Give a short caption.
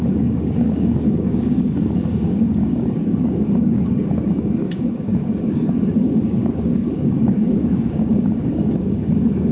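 Steady low rumble of jet engines and rushing air heard inside an airliner cabin during the climb after takeoff.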